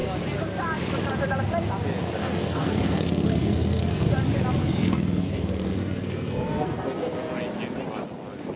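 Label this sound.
voices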